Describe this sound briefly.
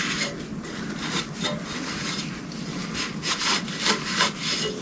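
Cloth rag rubbing along a metal inline skate frame as it is wiped clean: faint, irregular scrubbing swishes.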